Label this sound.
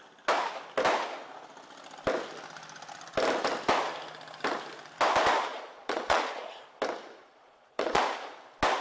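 fireworks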